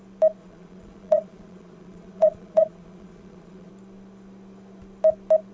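Key-press beeps from a Garmin nüvi GPS's touchscreen keyboard as a word is typed letter by letter: six short, identical tones at uneven spacing, two of them in quick pairs. A faint steady low hum runs underneath.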